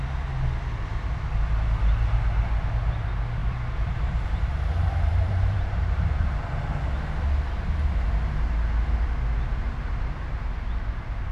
all the mornings of the ... - jul 24 2013 wednesday 07:08
Maribor, Slovenia, 24 July 2013